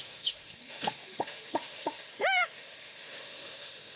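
Milky liquid pouring from a large metal pot through a cloth and splashing onto the ground, a steady hiss of falling liquid. High chirping calls sound at the start and again, louder and wavering, about two and a half seconds in, with a few short clicks in between.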